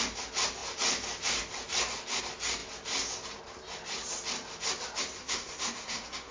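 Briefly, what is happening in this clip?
Potatoes being grated on a handheld stainless-steel grater into a steel bowl.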